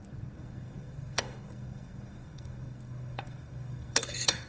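Spoon scooping sticky oat-and-banana cookie dough from a glass bowl: mostly quiet, with a single click about one and a half seconds in and a quick run of sharp clinks of the spoon on the bowl near the end. A faint steady hum runs underneath.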